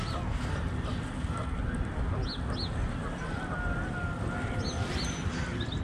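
Wind rumbling on the microphone, with faint drawn-out calls of waterfowl in the middle and a few short high bird chirps, including a quick run of ticks near the end.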